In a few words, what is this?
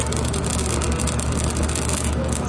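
burning leaf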